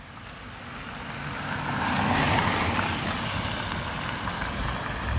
Soundscapes > Urban
Car passing Recording 39
Cars, Road, Transport